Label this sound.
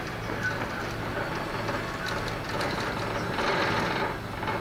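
ship engine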